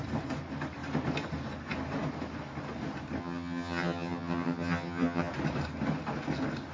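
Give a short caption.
Beko WTK104121W front-loading washing machine in its main wash: the drum motor hums steadily as the drum turns, with water sloshing and wet laundry tumbling and dropping inside.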